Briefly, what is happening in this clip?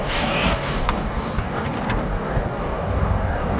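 Small camp kit being handled while a folding wood-burning stove is lit: scattered light clicks and taps and a couple of short rustles or scrapes, over a steady low rumble in the background.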